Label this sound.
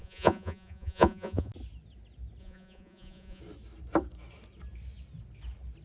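chopping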